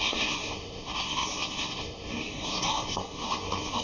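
Marker pen scratching on thin card in short strokes with brief pauses, drawing small circles. A small tap about three seconds in.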